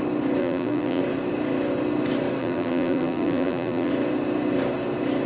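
Air compressor running steadily: a continuous, even mechanical drone.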